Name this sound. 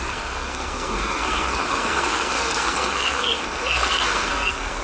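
flowing water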